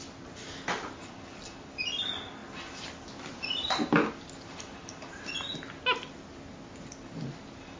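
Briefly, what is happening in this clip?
Capuchin monkey giving short high chirps, each a quick run of falling notes, about half a dozen times.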